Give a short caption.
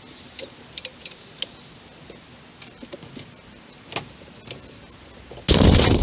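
Aluminium ladder clinking and clanking in short, irregular metallic knocks as it is raised and set against a wall.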